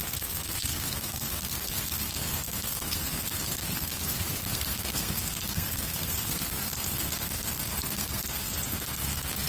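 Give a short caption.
Steady rain falling on wet paving and garden plants: an even hiss full of small, close drop ticks that keeps going without a break.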